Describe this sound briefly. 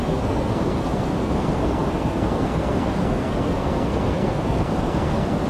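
Small mountain waterfall pouring into a rocky pool: a loud, steady rush of falling water, heaviest in the low end.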